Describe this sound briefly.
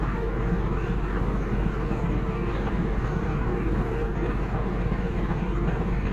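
Fishing vessel's engine and deck machinery running with a steady, unchanging drone.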